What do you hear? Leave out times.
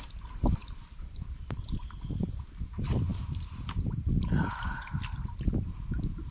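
Water sloshing and lapping close to the microphone at the waterline of a mangrove lagoon, with irregular low knocks and rumble and a steady high hiss behind it.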